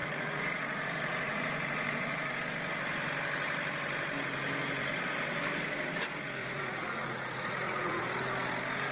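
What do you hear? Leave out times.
Skid steer loader's engine running steadily while the machine pushes and smooths loose fill dirt with its bucket.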